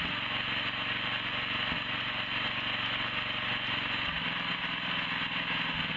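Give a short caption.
Homemade outboard motor's air-cooled four-stroke vertical-shaft Briggs & Stratton engine running steadily.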